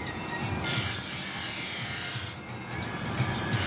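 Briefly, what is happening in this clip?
Steel knife blade being ground on a spinning grinding wheel.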